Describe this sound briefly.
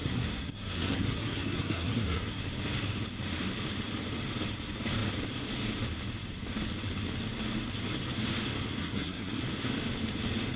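Dirt bike engine running at low revs as the bike rolls over rough ground, with a steady rattle and rumble throughout.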